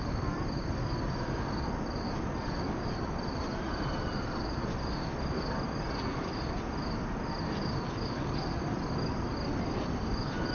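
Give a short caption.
A chorus of insects in the woods.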